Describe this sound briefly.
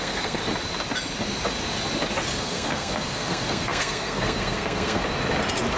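Train of passenger coaches rolling past close by: a steady rumble of wheels on rail with irregular clicks as the wheels cross rail joints.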